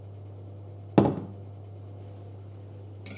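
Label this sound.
spoon and dish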